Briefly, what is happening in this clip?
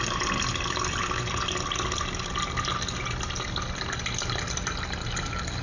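Water pouring steadily from a glass jug into a glass cold-brew coffee pitcher through its metal filter, the ringing of the filling vessel slowly rising in pitch as the pitcher fills.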